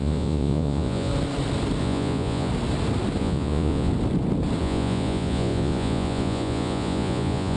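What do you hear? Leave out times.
Heavy wind buffeting on a helmet-mounted camera microphone while a 125 cc motorcycle is ridden at road speed, with the bike's engine faintly underneath the wind.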